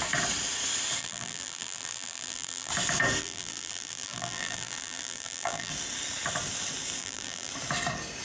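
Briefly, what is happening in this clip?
Prickly pear cactus pads sizzling in a hot frying pan, with sharp clicks and knocks of a utensil moving the pieces.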